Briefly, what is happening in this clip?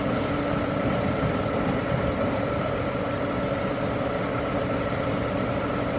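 Scania R124 truck's six-cylinder diesel engine running steadily while it drives the hydraulic loader crane through its moves.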